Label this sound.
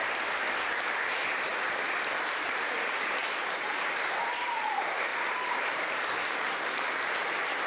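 applause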